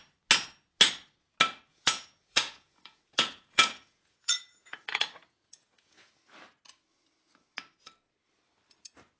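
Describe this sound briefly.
Hand hammer striking a punch driven into a glowing-hot steel block on the anvil.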